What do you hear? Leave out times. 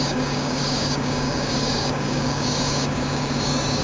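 Male African dwarf frog singing underwater.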